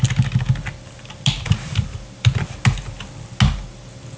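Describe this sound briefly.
Keystrokes on a computer keyboard.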